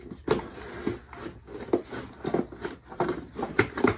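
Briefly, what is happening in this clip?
Scissors cutting through packing tape on a cardboard shipping box, with the box being handled: a run of irregular snips, clicks and scrapes.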